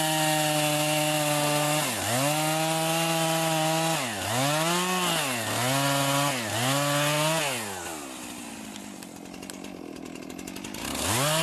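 Stihl two-stroke chainsaw making the felling cut through a tree trunk behind the notch, running at high revs with the engine pitch dipping and recovering several times as the chain bites. About seven and a half seconds in it drops to idle, then revs up again near the end.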